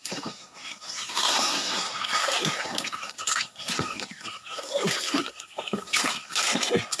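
Swamp water splashing and sloshing as a large wire-mesh fish trap is shifted and hauled through it, with many small plops and drips. It starts about a second in and keeps going.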